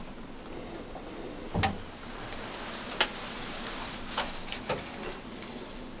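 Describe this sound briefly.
Compound bow and arrow being handled: about five sharp clicks and light knocks as an arrow is drawn from the bow's quiver and nocked on the string.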